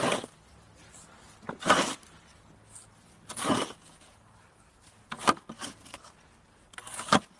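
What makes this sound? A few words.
snow shovel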